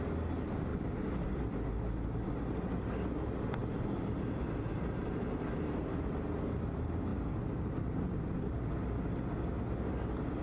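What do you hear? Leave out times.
A car being driven, heard from inside the cabin: steady engine hum and tyre-on-road rumble, deep and even throughout.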